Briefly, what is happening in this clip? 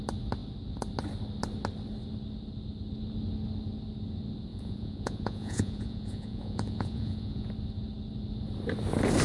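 Handheld OBD2 code reader being handled and its plastic buttons pressed: a dozen or so sharp, scattered clicks over a steady low hum.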